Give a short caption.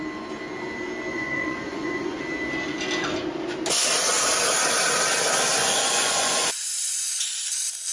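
Hynade CUT60DN plasma cutter on a CNC table.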